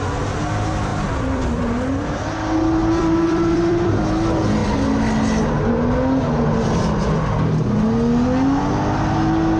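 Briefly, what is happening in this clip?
Drift cars' engines revving hard and dropping back over and over through slides.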